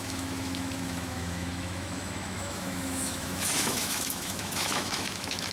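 Large Caterpillar hydraulic excavator running with a steady heavy engine drone. A little under three and a half seconds in, its bucket dumps earth and rocks, which clatter and crunch into a dump truck's bed for a second or two.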